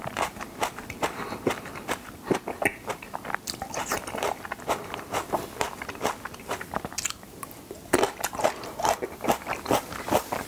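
Close-miked chewing of cherry tomatoes: wet bites and squishing mouth sounds with many small clicks, easing briefly about seven seconds in before picking up again.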